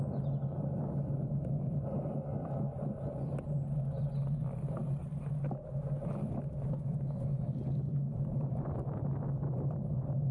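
Steady low rumble of a gravel bike riding along, its tyres rolling over tarmac and then a dirt path, with wind buffeting the handlebar camera's microphone and a few faint knocks from bumps.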